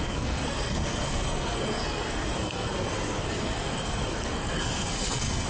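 Steady wind noise with faint, short bird chirps. Just before the end comes a brief flutter of wings as a bird takes off.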